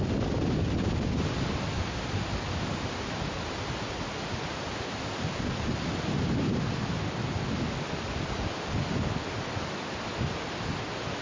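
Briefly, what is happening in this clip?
Steady rushing of a fast mountain river in white water.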